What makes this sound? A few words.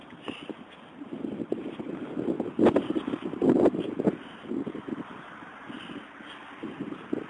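vegetation rustling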